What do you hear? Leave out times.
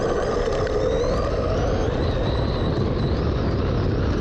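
Loud rushing wind buffeting the microphone.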